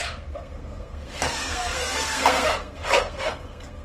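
Cordless drill running in one burst of about a second and a half under load at a screw hole of a plastic toilet outlet base, its motor pitch dipping and then rising. Short handling knocks come just before and just after it.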